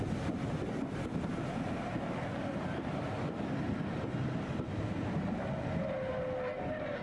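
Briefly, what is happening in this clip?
Steam tank engine Taff Vale Railway No. 85 passing close by, its carriages rolling and clattering over the rail joints.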